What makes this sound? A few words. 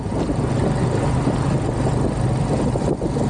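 motorcycle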